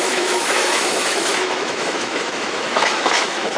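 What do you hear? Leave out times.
Passenger train running along the line, heard from on board: a steady rail rumble with wheels clattering over joints and pointwork, and a few brief high-pitched bursts scattered through.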